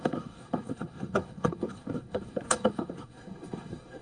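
Hand screwdriver tightening the screws that hold a Nissan Maxima's instrument cluster in the dash: scattered small clicks and scrapes of metal on plastic, with a couple of sharper ticks.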